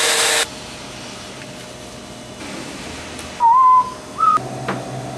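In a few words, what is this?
air hiss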